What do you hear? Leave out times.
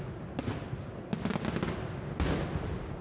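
Aerial fireworks shells bursting overhead in a daytime display.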